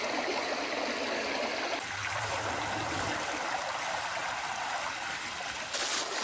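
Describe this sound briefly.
Shallow rocky creek trickling and babbling steadily over stones.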